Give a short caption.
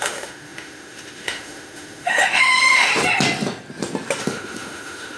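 Clods of dried, cracked mud on a carpet being pried and broken off with a plastic scraper, giving sharp knocks and crumbling clatter.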